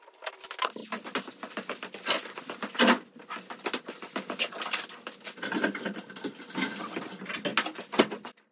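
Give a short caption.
Hands and tools working on a pickup's headlight assembly.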